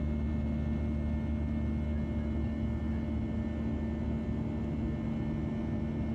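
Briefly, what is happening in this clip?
Boeing 737 jet engines and cabin noise heard from a window seat during the climb after departure: a steady, loud drone with a deep hum and a few constant whining tones.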